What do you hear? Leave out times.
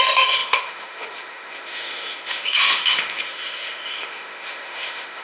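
Steel motorcycle fork tubes clinking and ringing as the inner tube with its bushings is slid back into the outer tube.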